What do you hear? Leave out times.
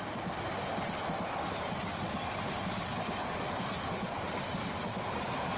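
Passenger coaches of a metre-gauge express train rushing past close by, a steady loud rumble with the clickety-clack of the wheels over the rail joints.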